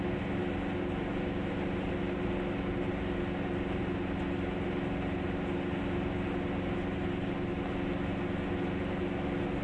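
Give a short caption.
Goggomobil's small two-stroke twin-cylinder engine running steadily at cruising speed, heard from inside the car.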